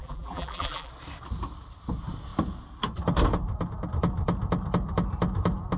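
The 1961 Ford F-600 truck's starter cranking the engine over slowly without it firing. A regular chugging rhythm of about five strokes a second sets in about two and a half seconds in. It is too slow to start because the battery is nearly dead and the engine is cold.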